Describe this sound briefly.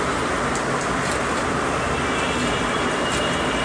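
Steady background noise with a faint hiss, even throughout.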